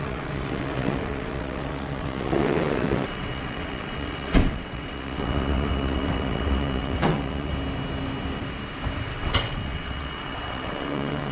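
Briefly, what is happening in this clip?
John Deere tractor's diesel engine running with a steady low hum.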